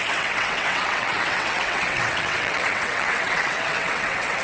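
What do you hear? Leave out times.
Steady crowd noise of spectators clapping, with some chatter mixed in.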